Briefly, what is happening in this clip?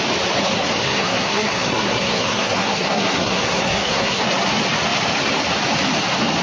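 Small waterfall pouring over rock into a shallow pool: a steady rush of falling and splashing water.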